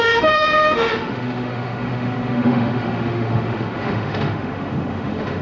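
Two-tone emergency siren alternating between two notes, cutting off about a second in, followed by steady engine and road rumble heard from inside a moving van.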